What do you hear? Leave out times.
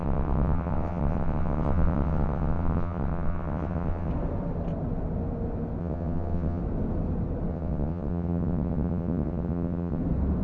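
MAN TGS 33.480 truck's straight-six diesel engine running under way, heard from inside the cab together with road noise.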